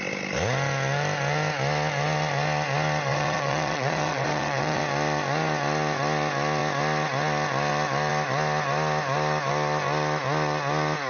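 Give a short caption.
STIHL chainsaw running at full throttle, ripping lengthwise through a log to saw out boards.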